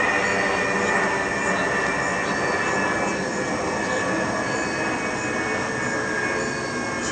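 Steady rumble of a passing vehicle, with a high whine that slowly drops in pitch.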